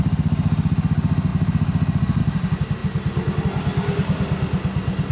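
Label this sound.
scooter engine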